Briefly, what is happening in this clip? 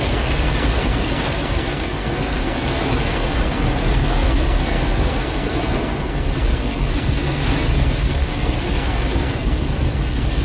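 Heavy rain pelting a moving car's roof and windshield, heard from inside the cabin over a steady low rumble of engine and tyres on the wet road.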